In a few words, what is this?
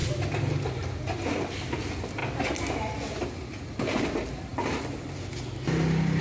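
electric fan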